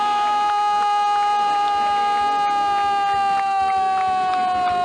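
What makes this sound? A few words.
commentator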